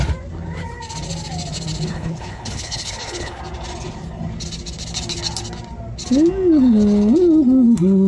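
Felt-tip marker scratching across paper in a few short colouring strokes. Near the end a drawn-out vocal sound, wavering up and down in pitch, is the loudest thing.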